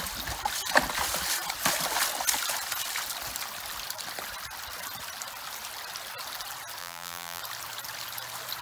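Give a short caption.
A horse's hooves splashing and clattering on stones as it walks through a shallow, trickling creek, over the steady sound of running water.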